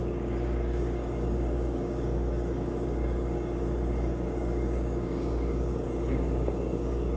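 Steady low hum of room tone, with a few constant tones in it and no distinct events.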